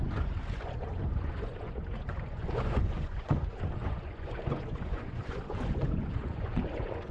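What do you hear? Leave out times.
Wind buffeting the microphone with a steady low rumble, while small waves lap and splash irregularly against a kayak's bow.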